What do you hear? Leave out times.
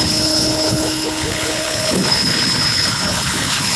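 Radio-controlled model helicopter running low over the grass, its rotor and motor giving a steady drone with a high whine.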